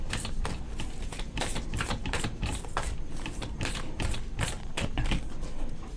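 A deck of oracle cards being shuffled overhand by hand: a quick, uneven run of papery card clicks and flaps, a few per second.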